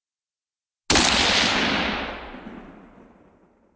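A single loud gunshot-like blast that starts suddenly about a second in and dies away over about three seconds, its high end fading first.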